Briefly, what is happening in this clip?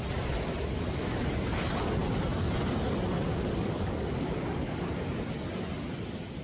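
Ocean waves breaking on a sandy beach.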